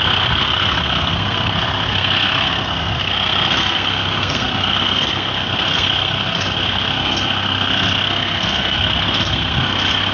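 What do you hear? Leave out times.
Two diesel tractors, a Kubota MU 5502 and a Mahindra Yuvo 585, both 4WD, running under load together as the Kubota tows the bogged Mahindra out of deep mud on a chain. The engine noise is steady, with a constant high whine over it and a couple of brief knocks.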